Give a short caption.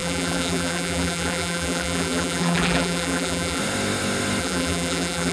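Steady low electrical hum.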